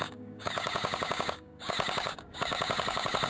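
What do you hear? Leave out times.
Airsoft electric rifle firing full-auto: four fast rattling bursts.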